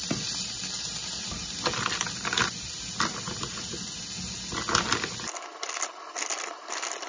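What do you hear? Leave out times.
Lotus root slices and bacon sizzling in a frying pan, stirred with a wooden spatula, with scattered knocks of the utensil against the cookware.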